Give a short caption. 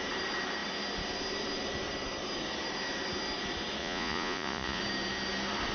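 Sanitaire SC679J upright vacuum cleaner running steadily on carpet: a constant rush of air with a steady high whine from the motor, and a low rumble that shifts as it is pushed back and forth.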